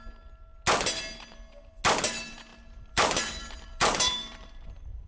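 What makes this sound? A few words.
rifle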